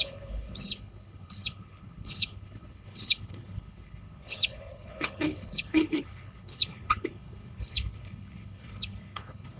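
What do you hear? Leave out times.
Budgerigar chick begging to be fed.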